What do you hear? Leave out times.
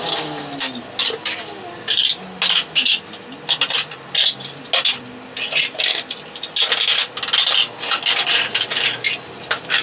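Onta-ware pottery bowls and cups clinking against one another as they are picked up, stacked and cleared from a table: many short, sharp clinks at an uneven pace, some with a brief ring.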